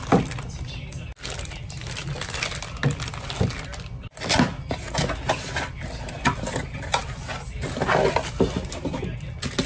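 Plastic packaging bags crinkling and a cardboard box rustling as a hand blender and its attachments are unpacked, with sharp knocks as parts are set down on a wooden counter; the loudest knock comes about four and a half seconds in.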